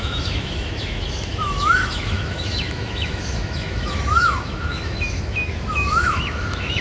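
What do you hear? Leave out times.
Several birds calling and singing in a tree canopy.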